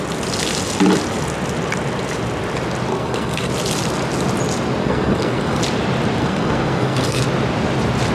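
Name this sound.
water splashing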